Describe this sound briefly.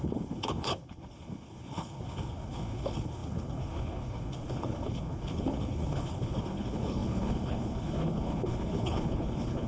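Vehicle driving, heard from inside the cab: steady engine and road noise that builds gradually.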